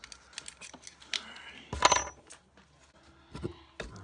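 Metal clicking and rattling as the twist bit is worked loose and pulled from an electric drill's chuck, with one loud metallic clink that rings briefly about two seconds in.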